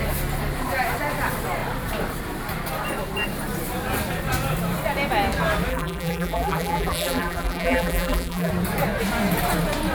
Ln., Zhongzheng Rd., Xindian Dist. - Traditional markets